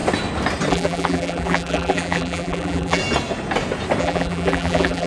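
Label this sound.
railcar wheels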